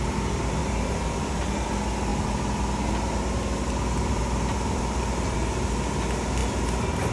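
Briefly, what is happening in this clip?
A steady low mechanical rumble, engine-like, with a constant thin hum running through it.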